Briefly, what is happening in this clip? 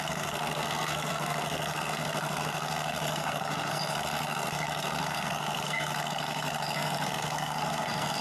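Fowler Challenger 22 crawler tractor's engine running steadily as it tows a disc harrow across stubble.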